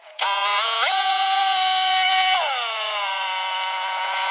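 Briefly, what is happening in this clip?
Norwood HD36 band sawmill sawing a small black walnut log: a loud, steady high whine that sags in pitch as the blade loads into the cut.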